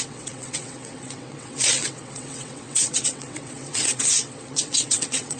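Tape pulled off its roll in short rasping strips and wound around a bundle of artificial flower stems to bind the bouquet. The pulls come singly at first, then faster and closer together from about halfway through.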